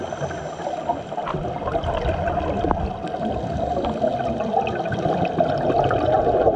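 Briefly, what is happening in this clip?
Underwater sound of scuba divers breathing through their regulators.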